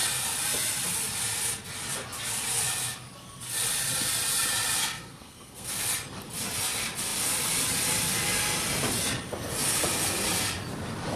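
Steady hiss, dropping away briefly several times.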